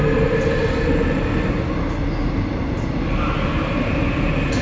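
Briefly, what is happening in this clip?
Seoul Subway Line 9 train running at speed through a tunnel, heard from inside the passenger car. A steady rumble of wheels on rail lies under the electric traction motors' whine, whose several tones slowly rise and fall in pitch, with a few faint clicks.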